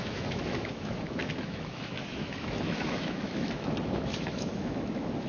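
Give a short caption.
Strong wind buffeting the microphone over choppy open sea, with the rush of water around a small boat.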